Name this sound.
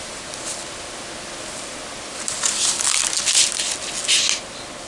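notebook pages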